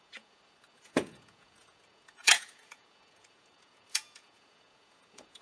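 Sharp metallic clicks from handling a Lazer Arms XT7 break-action single-barrel 12 gauge shotgun as the action is closed on a 9mm adapter insert and the gun is readied to fire: three distinct clicks a little over a second apart, the middle one loudest, with a few faint ticks between.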